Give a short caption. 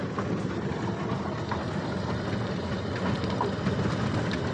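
Car driving on a gravel road, heard from inside the cabin: steady tyre and engine noise with scattered small ticks and crunches of gravel under the tyres.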